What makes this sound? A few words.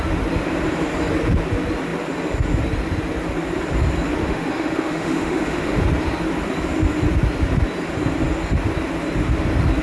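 rumble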